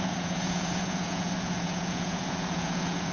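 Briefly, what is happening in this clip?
The Detroit Diesel Series 60 inline-six diesel of a 2004 Seagrave pumper fire engine idling steadily, with an even low hum.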